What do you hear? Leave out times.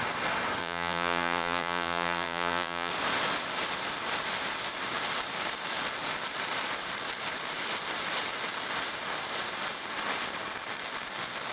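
Calcium sulfate and aluminium thermite brick burning.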